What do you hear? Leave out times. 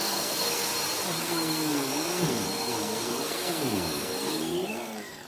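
Vacuum cleaner running steadily with a high motor whine over its airflow hiss.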